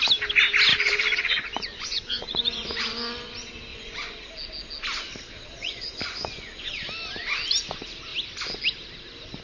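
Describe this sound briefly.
Songbirds chirping and singing.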